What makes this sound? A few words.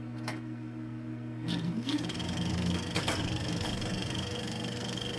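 machine whirring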